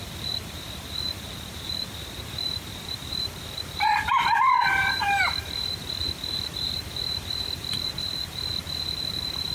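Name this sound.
rooster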